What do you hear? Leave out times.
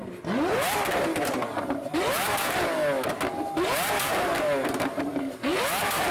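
Lamborghini Aventador S's V12 through a Fi Exhaust valvetronic cat-back exhaust, revved in about five sharp blips. Each one climbs quickly and falls away, with cracks and pops on the overrun as the exhaust spits flames.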